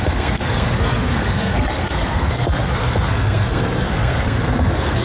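Outdoor ambience: a steady low rumble with faint, short high chirps repeating all through, and a few soft clicks.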